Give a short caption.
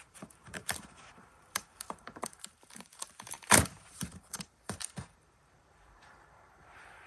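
A string of short taps, clicks and knocks from hands handling paper rolls and frozen eggs on a plastic-covered table.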